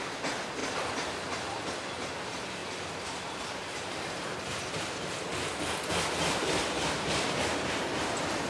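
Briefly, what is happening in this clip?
Freight train of autorack cars rolling past close by: a steady rush and rumble of steel wheels on rail, with stretches of rhythmic clicking as wheelsets cross rail joints.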